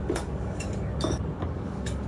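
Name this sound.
metal tools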